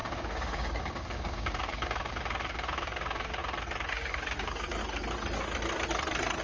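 Ford Power Stroke V8 diesel running rough as it catches on a cold start with ether (starting fluid), popping as it fires unevenly.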